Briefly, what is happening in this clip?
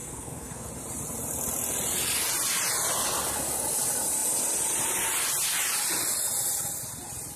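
Race car engines running at speed on a dirt oval, a steady high-pitched drone from the pack.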